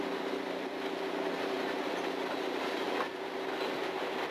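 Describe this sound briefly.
Diesel-hauled passenger train passing close by.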